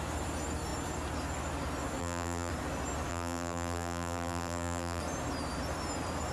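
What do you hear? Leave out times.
Wirtgen W 210 Fi cold milling machine running steadily while milling asphalt.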